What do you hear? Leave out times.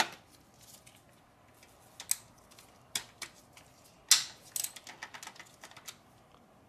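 Hand ratchet wrench clicking in short runs of quick, even clicks as a socket on an extension is swung back and forth to back out a fastener, with a few separate knocks of tools against metal.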